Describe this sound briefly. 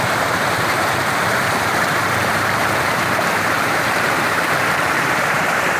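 Steady outdoor hiss.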